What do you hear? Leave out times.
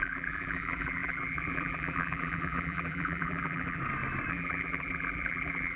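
Small robot's electric drive motors whining as it drives across a hard floor, the pitch rising and falling with its speed, over a rough rumble from the drive.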